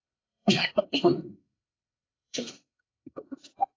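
A person coughing, run together with a short spoken word, then another brief breathy noise and a few faint short sounds near the end.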